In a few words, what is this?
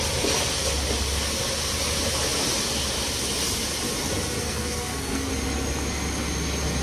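hiss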